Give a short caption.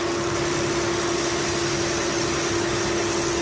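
Sand dredge's diesel engine running steadily at high throttle and driving the suction pump, with a steady whine over the engine noise, as the suction arm is lowered toward the riverbed sand.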